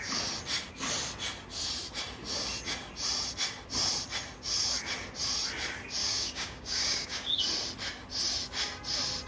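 A woman sitting in ice-cold water doing forceful bhastrika-style breathing: hard inhales and exhales in a quick, even rhythm.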